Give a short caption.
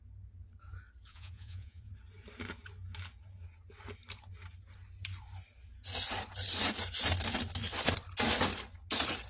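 A hand scraping and scooping packed freezer frost in a pan.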